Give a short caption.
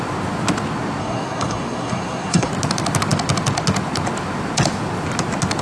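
Computer keyboard typing.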